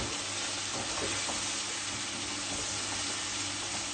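Chicken, potatoes, tomatoes and green chillies sizzling steadily in oil in a non-stick wok as a slotted spatula stirs them, with a couple of soft knocks of the spatula about half a second and a second in.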